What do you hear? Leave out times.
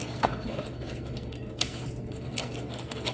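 Aluminium foil crinkling and crab-leg shells clicking as gloved hands pick through a foil-lined dish of crab legs.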